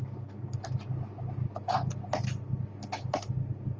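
Computer keyboard keys being typed in short, irregular keystrokes, with two sharper, louder key strikes in the second half, over a low steady hum.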